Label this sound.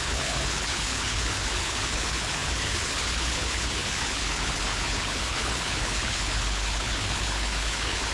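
street ambience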